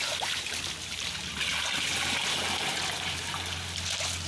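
Muddy pond water splashing and trickling around a seine net as it is hauled in, with scattered small splashes and a low steady hum underneath.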